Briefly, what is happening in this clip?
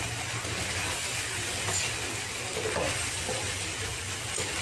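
Cooked rice frying in a wok with diced vegetables and sausage: a steady sizzle, with a slotted metal spatula scraping and tapping against the pan as the rice is stirred.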